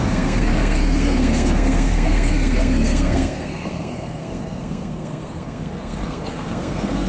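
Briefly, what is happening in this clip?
Heavy trucks and cars passing close by on a busy road, their engines and tyres making a steady traffic noise.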